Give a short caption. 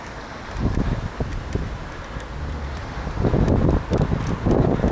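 Wind buffeting a cycling camera's microphone over a steady low road rumble.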